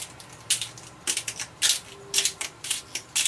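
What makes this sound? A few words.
spice grinder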